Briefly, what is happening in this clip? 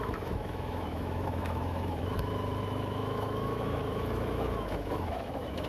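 Motorcycle engine running under way on a dirt track.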